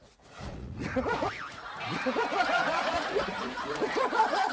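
Several people laughing. The laughter breaks out about half a second in after a quiet moment and keeps going.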